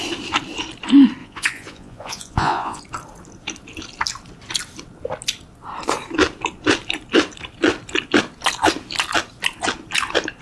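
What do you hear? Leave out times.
Close-miked eating of instant ramyun: steady chewing with many quick wet mouth clicks and crunches.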